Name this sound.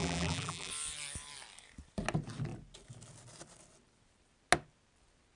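electric drill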